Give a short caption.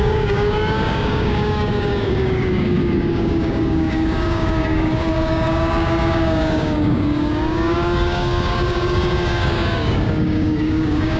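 Sport motorcycle engine held at high revs, its note drifting slightly up and down with small throttle changes, over a steady rush of noise.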